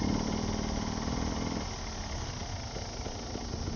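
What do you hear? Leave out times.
Husqvarna dirt bike engine running under way, its note swelling and dropping again and again as the throttle is opened and closed.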